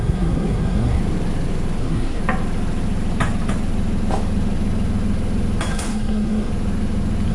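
Bowls and utensils clinking a few times as ramen bowls are set out on a stall counter, over a steady low mechanical hum.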